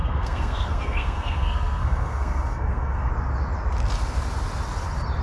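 Outdoor ambience: a steady low rumble, with a few faint bird chirps about half a second in.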